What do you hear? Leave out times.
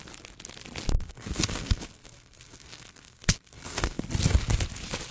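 Plastic bubble wrap being popped by hand right at the microphone: sharp pops, single or in quick runs of several, with the plastic crinkling between them.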